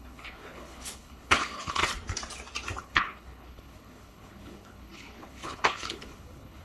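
Light handling noises: a few soft clicks, taps and paper rustles as the printed contents of a cardboard motherboard box are picked up, in two short clusters, the first about one and a half seconds in and the second near the end.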